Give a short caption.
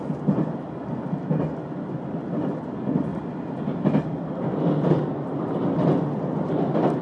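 Running noise of a limited express train heard from inside the passenger car: a steady rumble from wheels on rail, with irregular knocks and clacks.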